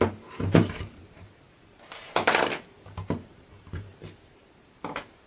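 Speaker cabinet being handled and turned over on a workbench: a handful of light knocks and clunks, with a longer scraping clatter about two seconds in.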